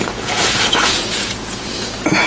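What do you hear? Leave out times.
A young Pembroke Welsh Corgi puppy moving about on a fabric sheet: soft, scattered scratches, pats and rustles of small paws and cloth, with a couple of sharper clicks.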